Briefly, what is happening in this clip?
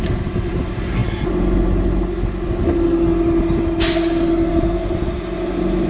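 Bucket truck's engine running steadily to power the boom hydraulics.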